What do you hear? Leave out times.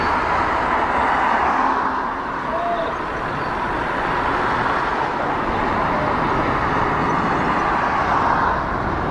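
Jet engines of a twin-engine airliner at high power, a steady, loud roar of jet noise through takeoff and a steep climbing turn.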